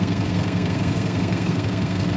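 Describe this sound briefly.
Steady low machine hum made of several even pitches, like a motor running.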